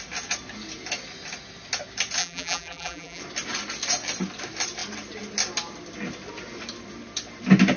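Dogs eating dry food from their bowls: rapid, irregular small clicks and crunches of kibble. A short louder sound comes near the end.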